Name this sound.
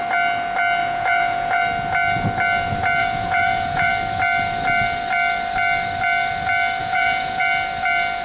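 crossing bell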